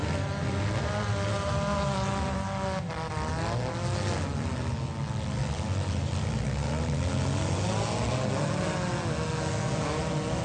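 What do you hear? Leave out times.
Several demolition-derby compact-car engines revving hard together, their pitches rising and falling over a steady low rumble as the cars push against one another.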